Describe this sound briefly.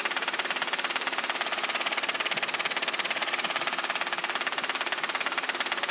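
Robinson R22 helicopter's main rotor blade slap, heard through the headset intercom: a rapid, steady train of sharp pulses over the engine and rotor noise. It is brought on by the descent, at a descent rate and airspeed that make the blades slap.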